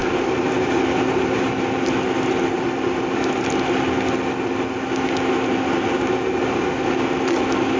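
Hot potato soup bubbling in a copper-coloured square pan as a fork stirs the cornstarch slurry through it, with a few faint ticks of the fork and a steady low hum underneath.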